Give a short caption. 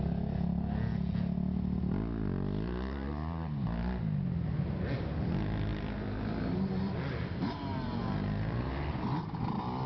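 Dirt bike engines revving as several racers ride past one after another. Their pitch rises and falls with the throttle.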